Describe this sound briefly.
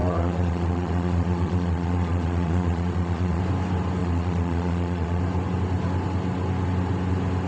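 A steady low machine hum at an even pitch, with faint voices now and then behind it.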